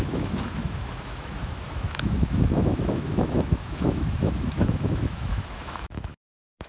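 Rain falling steadily, with irregular low rumbles through the middle and a brief dropout near the end.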